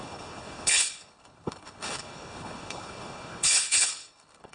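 Compressed-air blowgun giving three short blasts of hiss through a small-engine carburetor's main jet, one about a second in and two close together near the end, to clear the jet of dirt.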